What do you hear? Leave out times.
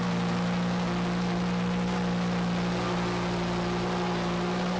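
Car engine starting up.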